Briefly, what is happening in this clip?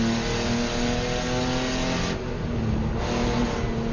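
BMW E30 race car's M20 inline-six, heard from inside the cabin, pulling hard under acceleration.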